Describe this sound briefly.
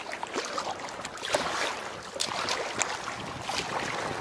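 Kayak paddle strokes in choppy lake water: irregular splashes and drips from the paddle blades and water slapping the hull.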